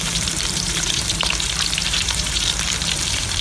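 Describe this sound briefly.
Fish deep-frying in a steel wok of hot oil, a dense steady sizzle.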